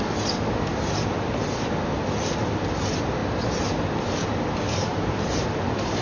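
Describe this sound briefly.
Paper being rubbed with a dark drawing stick against raised lettering on a stone wall.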